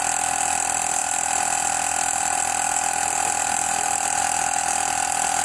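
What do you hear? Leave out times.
Black Cat 12-volt DC portable tyre inflator (mini air compressor) running steadily while it pumps up a car tyre, one even, unchanging drone. The pressure is still climbing towards the 39 PSI set on its gauge, so the auto-cut has not yet switched it off.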